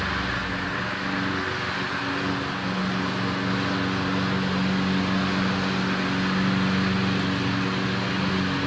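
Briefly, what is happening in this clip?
Toro Recycler walk-behind lawn mower's single-cylinder four-stroke engine running steadily under mowing load.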